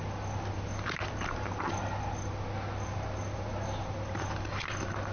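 Book pages being turned and handled: a few short paper rustles about half a second in and again near the end, over a low steady hum.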